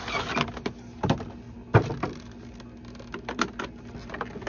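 Clear plastic packaging tray being pulled out of a cardboard box, sliding and scraping with rustles and a series of plastic clicks and knocks, the loudest a sharp knock about two seconds in.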